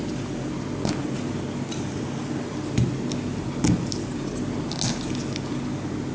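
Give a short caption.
Plastic LEGO Technic parts clicking and rattling as pins are pressed into a wheel rim while building a wheel hub: scattered small clicks.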